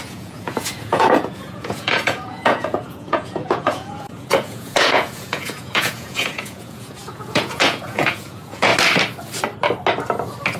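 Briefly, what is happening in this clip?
Loose pine boards knocking and clattering against one another and the wooden bed frame as they are picked up and laid down as slats.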